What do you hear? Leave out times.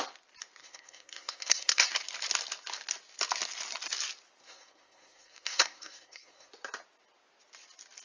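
Clear plastic wrapper of a trading-card pack crinkling and tearing as it is peeled open by hand.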